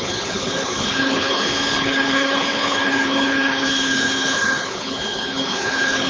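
Vacuum cleaner motor running steadily with a high whine, its brush nozzle rubbing through alpaca fleece to suck out grit; the sound dips briefly about two thirds of the way through.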